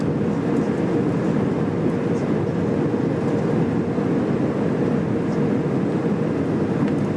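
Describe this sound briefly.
Steady cabin noise inside an Airbus A320-211 on approach, heard from a window seat beside the wing: the CFM56 turbofan engines and the rush of air over the fuselage, with a steady hum running under it.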